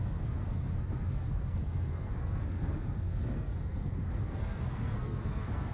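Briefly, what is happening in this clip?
Wind buffeting the microphone: a loud, steady low rumble without a break.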